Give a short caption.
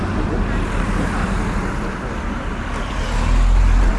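Street traffic.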